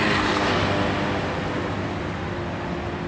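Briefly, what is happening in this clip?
Scania K410iB coach's rear-mounted 13-litre straight-six diesel idling with a steady low hum.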